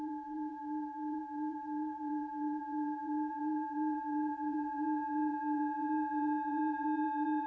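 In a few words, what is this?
singing bowl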